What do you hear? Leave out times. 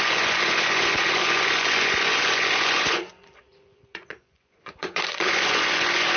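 Ridgid high-torque cordless impact wrench hammering on a 4-inch lag screw in a log. It runs in three bursts.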